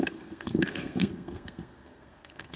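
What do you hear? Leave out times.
Brass American 1100 padlock being handled and taken apart by hand: scattered small metal clicks, clinks and scrapes of the lock body, its key and small tools, coming in clusters several times.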